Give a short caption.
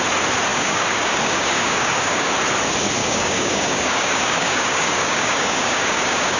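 Steady rush of wind on the microphone of a camera mounted on a moving motorbike, an even roar at road speed with no distinct engine note.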